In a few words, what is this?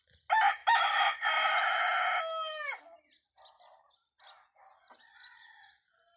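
chicken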